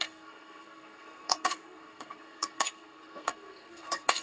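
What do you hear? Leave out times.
Scattered light clinks and clicks of kitchenware, often in pairs, over a faint steady hum.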